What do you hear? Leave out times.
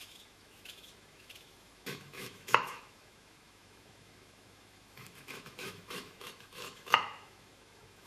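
Chef's knife slicing an apple on a wooden cutting board.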